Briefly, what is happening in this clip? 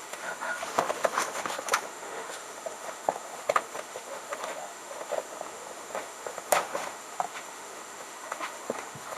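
Scattered light taps, clicks and rustling of hands handling parts and material in a car's rear compartment, over a steady high-pitched chirping of crickets.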